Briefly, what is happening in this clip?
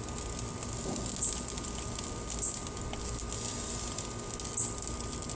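Irregular small pops and crackles of barbecue sauce sizzling as it is brushed onto ribs on a hot gas grill grate.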